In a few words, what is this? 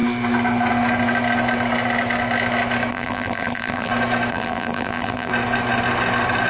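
bandsaw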